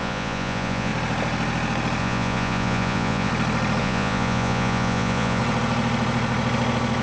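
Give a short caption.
RK compact tractor's diesel engine running steadily as its front-loader grapple picks up and carries a saw log.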